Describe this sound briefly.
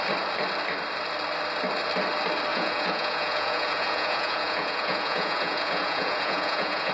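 Soy protein chunk extrusion line running: a loud, steady mechanical rattle and clatter as the hot extruded chunks pile up.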